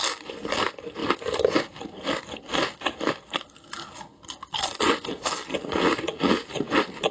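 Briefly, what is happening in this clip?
Close-miked chewing of crunchy food.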